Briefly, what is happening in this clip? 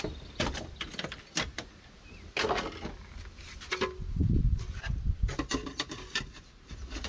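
Scattered knocks and clicks of building work as logs and a plastic sheet are handled.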